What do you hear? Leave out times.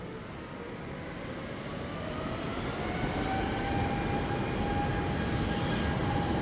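Bombardier CS100 airliner's Pratt & Whitney PW1500G geared turbofans spooling up for takeoff.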